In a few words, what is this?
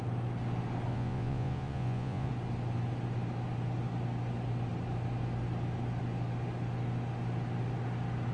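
hum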